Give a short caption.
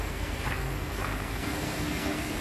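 Steady low rumble and hum of car wash machinery running inside the building, with a few faint footsteps.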